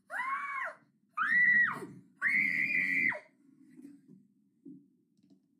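A boy's voice letting out three high-pitched squeals, each under a second long, the last one the longest. After them only faint small sounds follow.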